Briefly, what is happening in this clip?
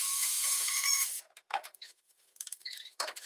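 Hand work on a vehicle's metal parts: irregular clicks, taps and light knocks.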